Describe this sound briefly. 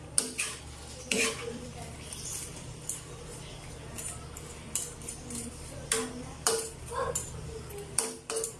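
Metal spatula scraping and knocking against a steel wok as shrimp in sauce are stirred.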